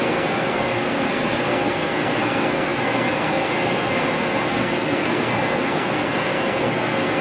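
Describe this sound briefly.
Steady loud drone of running ventilation fan machinery, a constant rush with a few steady tones held in it.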